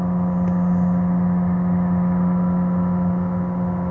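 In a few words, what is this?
boat engine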